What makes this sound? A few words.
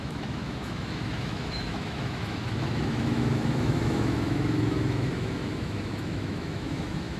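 background noise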